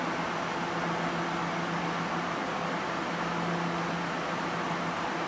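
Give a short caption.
Steady hum and fan-like hiss of a Taiwan Railway EMU700 electric multiple unit standing at an underground platform with its auxiliary equipment running, ready to depart.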